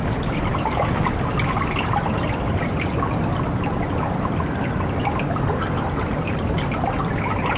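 Water dripping and trickling: many small irregular drips and plinks over a soft steady wash of running water.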